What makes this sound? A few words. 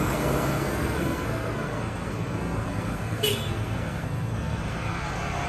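road traffic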